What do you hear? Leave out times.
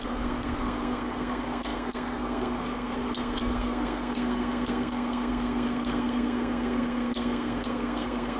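Close-up eating sounds: irregular sharp little clicks and crackles as rice is mixed by hand with crisp shredded-potato fries and chewed, over a steady low hum.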